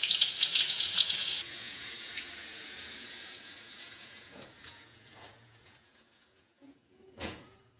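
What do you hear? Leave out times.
Chopped green chillies sizzling and crackling in hot oil with mustard seeds and cumin in a small tadka pan.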